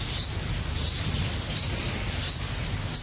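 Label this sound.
bird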